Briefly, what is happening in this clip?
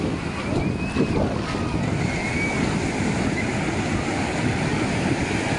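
Small waves breaking and washing up the sandy shore in a steady rush of surf, with wind buffeting the microphone.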